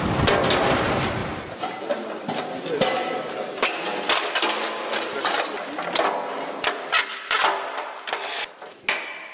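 A truck engine rumbles steadily, then after a cut comes a run of sharp, irregular metallic knocks and clanks as a truck axle housing is handled and struck.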